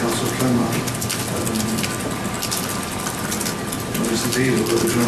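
A man's low voice talking indistinctly, with light clicks and a faint steady hum.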